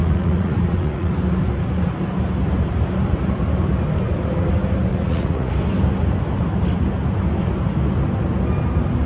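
State Railway of Thailand diesel locomotive's engine running with a steady low hum. A few brief high squeaks come near the middle.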